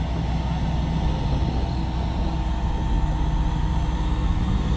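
Diesel engine of a big John Deere row-crop tractor running steadily under load, a continuous low drone while it pulls a planter through deep mud.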